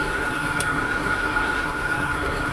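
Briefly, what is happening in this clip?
Steady electrical hum made of several held tones, with a few faint clicks of eating by hand.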